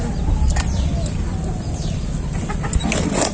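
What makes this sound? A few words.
rooster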